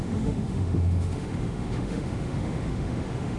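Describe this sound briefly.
Car cabin noise while driving: a steady rumble of engine and tyres on the road, mixed with wind.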